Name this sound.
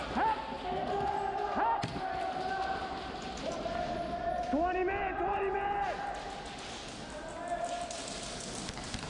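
airsoft match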